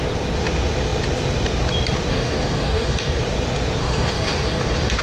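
A handful of sharp clicks from working a computer's mouse and keyboard, the loudest a close pair near the end, over a steady low room hum.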